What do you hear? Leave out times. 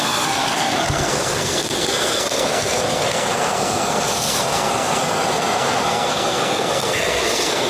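Gas-canister smoke cannon (thermal fogger) running with a steady jet hiss as it blows a strong stream of vaporised kerosene-and-bipin fog into beehive entrances against varroa mites.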